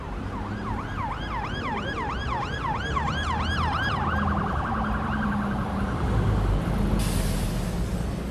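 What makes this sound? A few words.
siren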